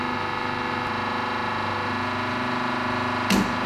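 40-ton hydraulic press's pump and motor running with a steady multi-tone hum as the ram loads a PLA 3D-printed part. About three and a half seconds in, one sharp crack as the printed plastic part breaks at about 200 kg.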